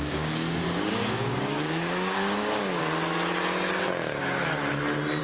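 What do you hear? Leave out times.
Ford Mustang and BMW 3 Series sedan accelerating hard side by side in a street race, engine pitch climbing as they pull away.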